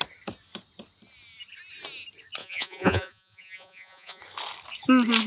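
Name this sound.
bark scratching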